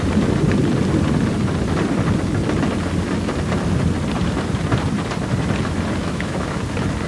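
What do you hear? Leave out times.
Heavy rain pattering on a nearby surface during a thunderstorm.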